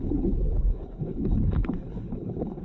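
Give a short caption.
Muffled low rumble of a camera held underwater.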